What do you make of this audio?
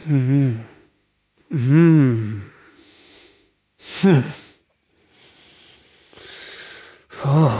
AS012949 admiration
voice of user AS012949
admiration, respect, wordless, esteem, human, favor, male, vocal, man, regard, voice